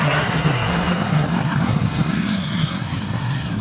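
A steady low rumbling noise that slowly fades, with faint high tones drifting gently downward near the end.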